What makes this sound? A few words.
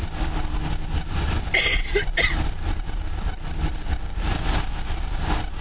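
car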